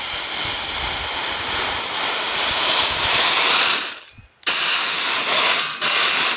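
Rake dragged through coffee cherries spread to dry on tarps, giving a dry, rattling scrape. There are two long strokes with a short pause about four seconds in.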